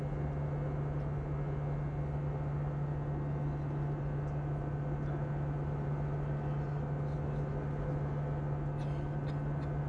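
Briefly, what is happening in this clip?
Steady cabin drone of an Airbus A320 airliner in flight: its CFM56 turbofan engines and the airflow over the fuselage. There is a strong low hum with fainter steady tones above it, and no change throughout.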